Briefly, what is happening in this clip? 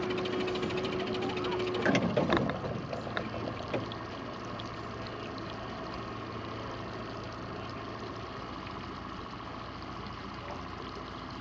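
A small motor whines steadily.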